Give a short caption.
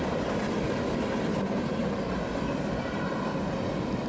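Freight train cars rolling past, their wheels clacking rhythmically over the rail joints, with steady rumble and rail noise as the last cars go by.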